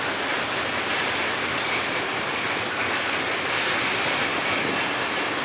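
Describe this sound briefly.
Freight cars of a passing freight train rolling over a steel girder railroad bridge, with a continuous clattering rumble of wheels on rail.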